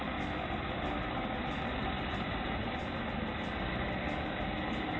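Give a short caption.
Steady drone of the heavy engine of a high-reach demolition machine with a claw arm, running without a break.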